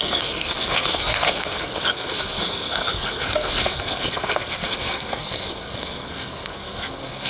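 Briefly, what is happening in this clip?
Gordon Setter puppies rummaging in and tugging at a fabric bag: irregular rustling and scuffing of the bag and paws on grass, with a few short bird chirps.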